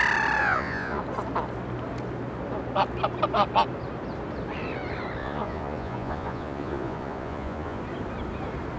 London, UK, St James Park - Chattering Geese
Went to do some test recordings for a project regarding geese, thought this was a nice interaction. The geese were expecting to be fed, instead were faced with a microphone. They came pretty close up and were basically were honking into the mic.
17 February, ~13:00